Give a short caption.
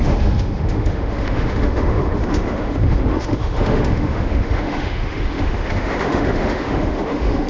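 Mountain bike riding down a rough dirt trail.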